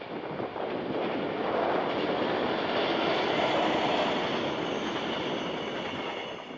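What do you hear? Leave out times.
A ZSSK diesel locomotive hauling four passenger coaches passes by on the line, its engine running and its wheels rolling on the rails.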